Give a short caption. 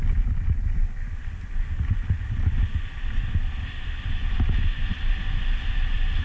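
Wind buffeting a camera microphone while cycling, an uneven low rumble.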